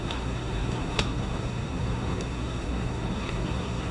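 Clear plastic spoon stirring thick baby rice pudding in a small glass jar, faint, with a few light clicks of spoon on glass, the sharpest about a second in.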